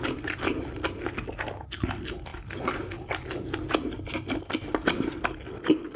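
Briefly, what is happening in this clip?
A person chewing and crunching food close to the microphone: a continuous run of short, irregular clicks and crunches.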